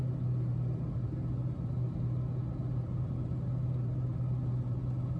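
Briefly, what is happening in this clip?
New Holland TX68 Plus combine harvester running under load, heard from inside the cab: a loud, steady drone from its Iveco engine and threshing machinery.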